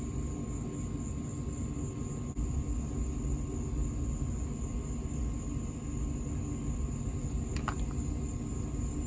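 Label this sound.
rumble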